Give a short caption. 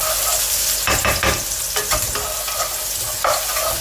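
Sliced shallots sizzling steadily in hot oil in a wok, frying until fragrant.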